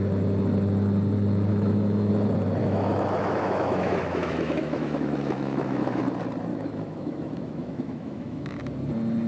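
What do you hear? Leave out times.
Off-road racing buggy engines running hard along a dirt track, a steady engine drone with swells of noise as cars pass.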